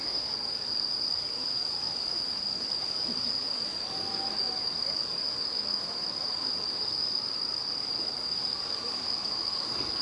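Night insects, crickets, trilling in one steady high-pitched tone that does not break, over a faint low murmur of background noise.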